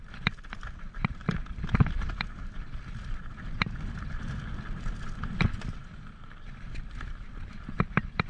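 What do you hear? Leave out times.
Mountain bike rolling along a rocky singletrack: tyres running over stones and dirt, with many irregular sharp knocks and rattles as the bike hits rocks.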